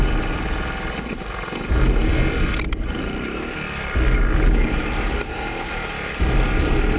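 Honda ATC 110 three-wheeler's small single-cylinder four-stroke engine running as it rides, with the sound surging louder four times, about two seconds apart.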